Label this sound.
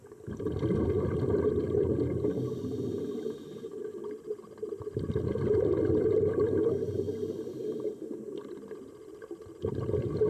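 diver bubbles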